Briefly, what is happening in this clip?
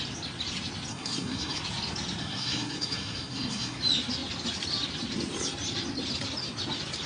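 Outdoor background of birds calling, with scattered short clicks of a spoon and the mouth sounds of someone eating.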